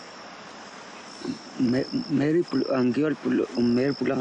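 Insects chirping in a high, steady tone, in pulses about a second apart. From about one and a half seconds in, a man's voice talking in the Sambia language is louder than the insects.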